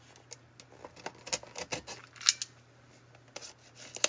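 Kobalt utility knife scraping and slitting at a small cardboard box while the box is handled: scattered sharp clicks and short scratches, the sharpest about two and a half seconds in.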